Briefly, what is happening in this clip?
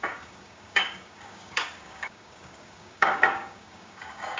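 Light taps and clinks of a small wooden spoon against a glass jar and small ceramic serving dishes, about eight in an uneven row.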